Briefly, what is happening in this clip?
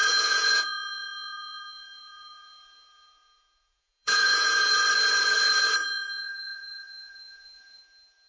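Telephone ringing.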